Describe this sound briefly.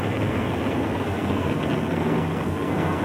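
Supercharged engine of a super modified 4x4 pulling truck running hard under load as it pulls the sled, its pitch rising and falling through the pull.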